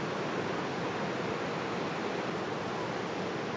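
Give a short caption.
Ocean surf breaking and washing up on a beach: a steady, even rush of waves.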